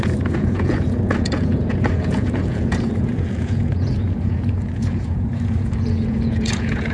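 Ostriches pecking feed from a hand-held plastic bowl and fence-mounted feed cups: irregular sharp clacks of beaks striking the containers, over a steady low rumble.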